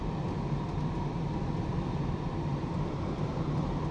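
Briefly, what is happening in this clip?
Steady rush of airflow around the closed cockpit of a Schleicher K8 glider in flight.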